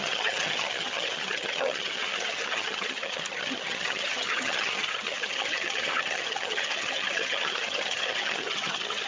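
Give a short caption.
A steady stream of running water pouring and splashing onto halved napa cabbages in a basin as they are rinsed by hand.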